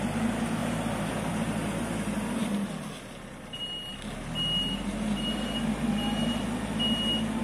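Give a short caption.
Backhoe loader's diesel engine running.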